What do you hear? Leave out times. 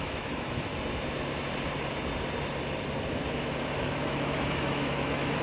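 Tractor carrying a front tank and rear-mounted boom sprayer.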